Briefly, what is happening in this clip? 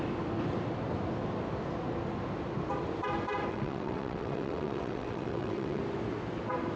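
Elevated subway train running on the steel el structure overhead.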